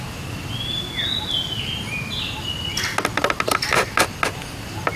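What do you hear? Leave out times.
Outdoor forest ambience with a steady low background noise.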